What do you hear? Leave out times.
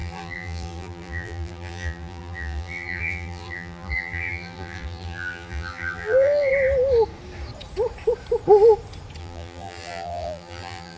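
Wild birds chirping in short repeated notes.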